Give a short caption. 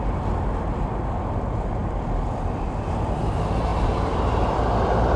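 Steady rumble of a car driving along a road, engine and tyre noise.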